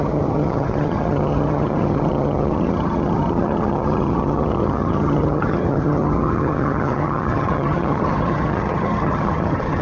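Bicycle riding on an asphalt road: steady tyre rolling noise and wind on the handlebar camera's microphone, with a steady low hum, a little louder from about halfway through.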